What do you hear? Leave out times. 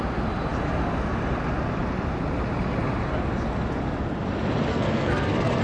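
Open-air ambience on a busy air show ramp: a steady rumbling background with the voices of people milling about.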